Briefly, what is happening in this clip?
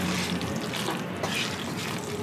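Close-miked eating sounds.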